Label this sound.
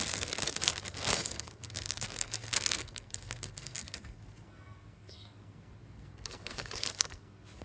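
plastic packaging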